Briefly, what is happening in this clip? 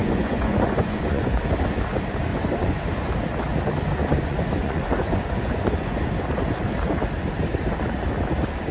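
1994 Ford Mustang SVT Cobra's 5.0-litre V8 heard from inside the car while driving. The engine pulls up through the revs.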